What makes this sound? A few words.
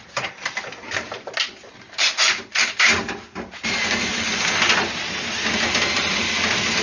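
cordless drill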